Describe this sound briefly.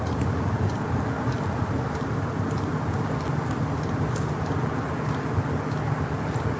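Wood fire in a steel burn barrel crackling faintly, with scattered sharp pops at irregular intervals over a low steady rumble.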